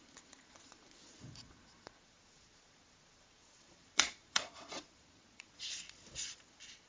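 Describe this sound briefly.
Handling noises from a stainless-steel wristwatch and its leather strap turned in the fingers: scattered short scrapes and clicks in several clusters.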